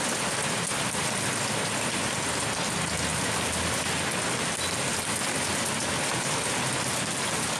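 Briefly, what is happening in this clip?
Steady rain falling: an even hiss with scattered sharper ticks of single drops striking close by.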